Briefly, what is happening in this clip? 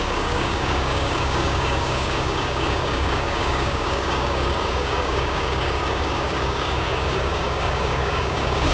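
Slow boat's inboard engine running loud and steady, heard up close at the open engine compartment.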